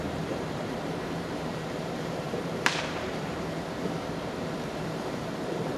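Distant aerial fireworks display heard as a steady hiss with a low hum underneath, and one sharp crack about three seconds in.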